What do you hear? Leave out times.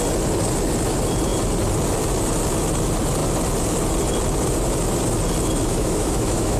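D80 combine harvester running steadily under load while harvesting soybeans, heard from inside the cab: a loud, even drone of engine and threshing machinery.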